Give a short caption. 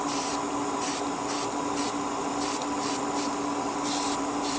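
Airbrush spraying paint in short, light passes.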